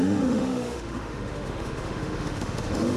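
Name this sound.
dirt bike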